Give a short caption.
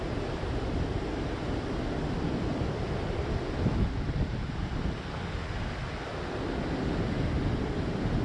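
Steady rush of water pouring through a dam's open flood gates and churning around the boat, mixed with wind buffeting the microphone as a low, uneven rumble.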